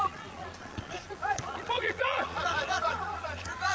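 Players shouting and calling to each other during a football match, several voices overlapping in short calls. Two sharp knocks stand out, one at the start and one about one and a half seconds in.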